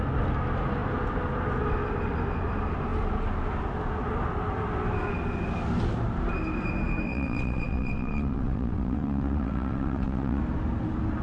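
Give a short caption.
Steady road and wind noise from riding a modded fat-tire e-bike in traffic, with a faint whine that slowly falls in pitch.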